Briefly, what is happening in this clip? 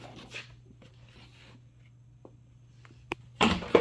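Parts and a cardboard box being handled and shifted on a shop cart.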